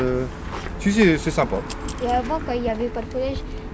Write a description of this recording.
Interview d'Emmanuel qui travaille à la maintenance du pont